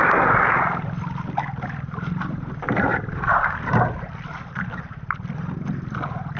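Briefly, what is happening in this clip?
Small outrigger fishing boat's engine running steadily.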